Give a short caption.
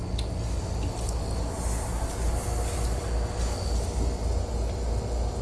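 A steady low hum with a faint high whine runs throughout. Over it come faint trickles and small clicks of liquid being handled as a watering can is worked at a compost tea bucket.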